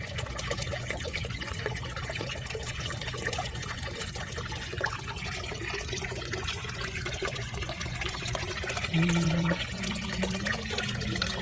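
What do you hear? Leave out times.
Pond water trickling steadily into a koi pond, as a continuous running-water sound.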